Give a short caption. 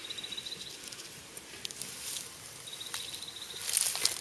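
A gopher smoke cartridge hissing as it burns, pushed down into a gopher burrow to fumigate it.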